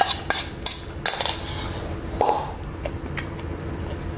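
A few clinks and knocks of a bowl against an enamel plate as rice is tipped out of it, all within the first second and a half.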